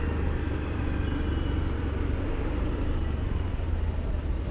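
Steady low rumble of a motorbike ridden in slow city traffic: its engine and wind on the camera mounted on it, with the running of surrounding cars and bikes.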